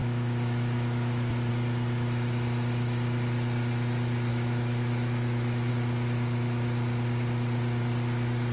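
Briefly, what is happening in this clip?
1998 Generac 25 kW standby generator, its Fiat Allis 4.6L dual-fuel engine running at steady governed speed with a constant hum.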